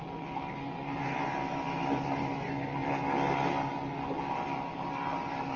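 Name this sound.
snowmobile engine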